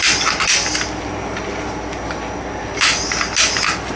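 Handheld butane kitchen torch clicking as its igniter is triggered, failing to light: a quick run of sharp clicks near the start and another about three seconds in.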